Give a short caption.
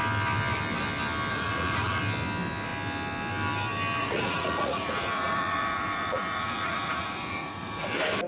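Electric hair clippers buzzing steadily as they are run over a comb to cut the short hair of a nape undercut, with a few faint ticks along the way.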